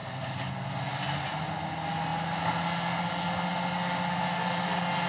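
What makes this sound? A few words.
bulldozer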